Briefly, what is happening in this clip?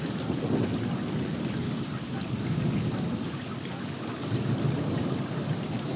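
Thunderstorm.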